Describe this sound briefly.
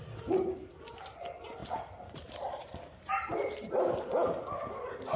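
Dogs barking on and off.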